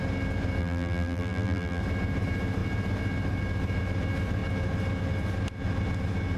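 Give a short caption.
Amtrak GE Genesis diesel locomotive running at a station.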